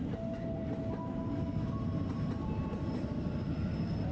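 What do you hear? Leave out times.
A commuter train running past close by: a loud, steady rumble with wheel clatter. A line of high held notes that step up and down in pitch sounds over it.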